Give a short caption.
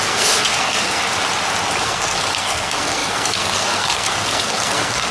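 Steady rain falling, an even hiss of rain on surfaces, with a few sharp taps through it.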